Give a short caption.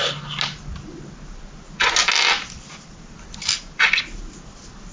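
Small plastic miniature pieces clicking and clattering against each other and on a wooden tabletop as they are handled and set down, at irregular moments.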